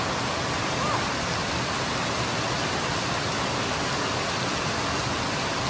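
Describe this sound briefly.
Heavy rain falling steadily, an even hiss with no change in strength.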